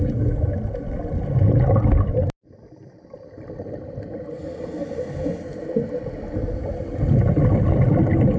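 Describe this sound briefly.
Underwater camera sound on a scuba dive: a steady, muffled low rumble and hum.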